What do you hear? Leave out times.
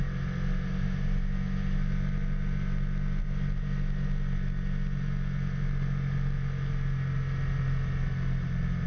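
Can-Am Spyder three-wheeled motorcycle's engine running at road speed, heard from the machine itself with a heavy low rumble.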